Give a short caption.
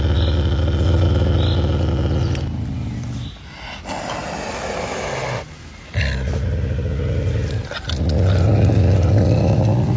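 Caracal growling low in long stretches.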